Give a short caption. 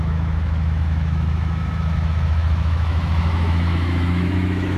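Heavy diesel trucks in a parade passing one after another, their engines making a deep drone that swells and fades with each truck.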